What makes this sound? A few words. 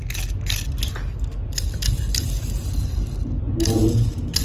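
toy car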